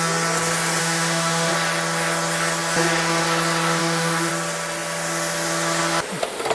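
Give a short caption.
Festool orbital sander running against the fiberglass edges of a bow limb.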